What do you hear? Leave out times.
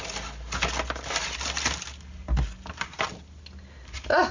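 Paper sheets of alphabet stickers rustling and crinkling as they are picked up, flipped and shuffled, with scattered light taps.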